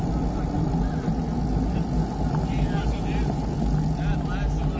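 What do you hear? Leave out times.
Steady rush of wind across the microphone of a bike-mounted action camera while riding a road bike at speed, mixed with tyre and road noise.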